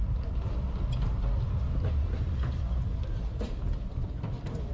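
Low rumble of wind on the microphone and tyre noise from a bicycle rolling along a concrete boardwalk, with scattered light clicks and faint passing voices near the end.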